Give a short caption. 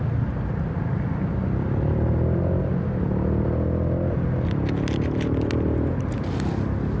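A cat crunching dry kibble.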